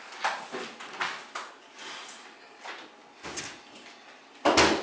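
Knocks and clatters of things being handled in a kitchen: several short strikes spread through, the loudest a heavier thump near the end.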